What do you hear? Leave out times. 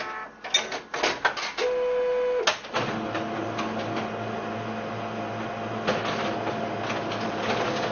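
Old laser printer at work.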